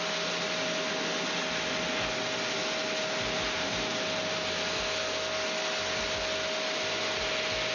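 A motor-driven machine running steadily: a constant rush of air with a steady whine, and some uneven low rumbling underneath.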